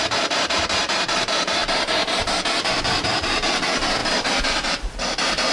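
Spirit box sweeping through radio stations: a steady hiss of static chopped into short pieces several times a second, with a brief drop about four and a half seconds in.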